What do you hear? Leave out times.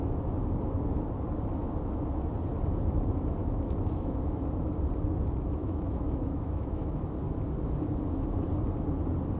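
Steady low road and engine noise heard inside the cabin of a 2020 Toyota RAV4 with a 2.5-litre petrol engine, cruising at an even pace on the expressway.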